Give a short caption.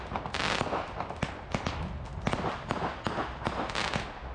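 Fireworks going off in a dense, continuous string of sharp bangs and crackling pops, with no let-up.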